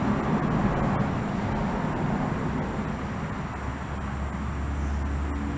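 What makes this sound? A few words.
traffic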